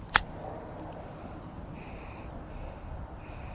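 A golf club striking a golf ball once on a short chip shot: one sharp click about half a second in, then quiet outdoor background while the ball rolls.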